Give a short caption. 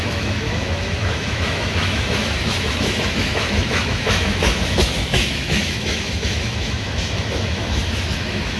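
A mixed freight train's cars (tank cars, flatcars and boxcars) rolling past close by: a steady low rumble of steel wheels on the rails, with clicking from the wheels throughout.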